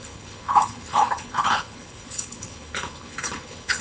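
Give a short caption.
Small dog crunching dry kibble taken from the hand.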